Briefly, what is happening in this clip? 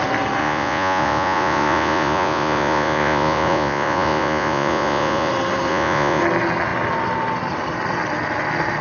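Sur-Ron X electric dirt bike riding along, its motor and new drive chain whining.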